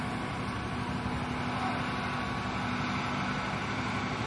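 Sand transport ship's engine and conveyor machinery running, a loud, steady mechanical noise with a constant low drone.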